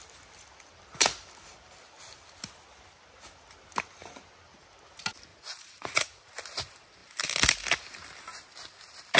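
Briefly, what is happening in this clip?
Knife knocking on a wooden cutting board as vegetables are cut.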